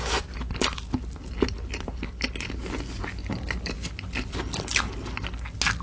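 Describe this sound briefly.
Close-miked eating sounds: chewing a mouthful of Korean rice cake, with frequent clicks over a low steady hum.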